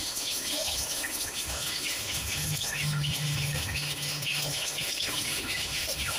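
Water pouring in a thin, faint stream from a plastic jerry can into a plastic basin of detergent mixture, trickling and dripping.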